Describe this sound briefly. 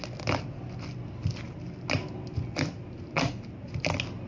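Fluffy slime made of glue and shaving foam being stretched and squeezed by hand, giving sharp, irregular pops and crackles as air bubbles in it burst.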